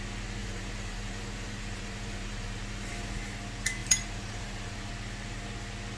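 A paintbrush clinks twice against a glass, quickly, about four seconds in, over a steady low hum.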